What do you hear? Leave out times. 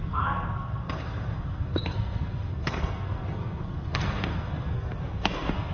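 Badminton rally.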